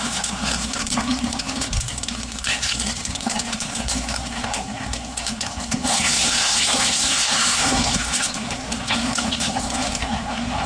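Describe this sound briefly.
Ramen broth boiling in a glass saucepan, a steady bubbling with many small pops.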